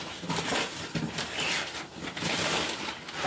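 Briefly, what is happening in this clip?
Wrapping paper being torn and crinkled off a gift box in a run of short, rough rips.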